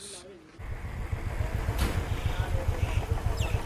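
Motorcycle engine running while riding, a rapid low thumping under wind noise on the microphone. It cuts in about a second in.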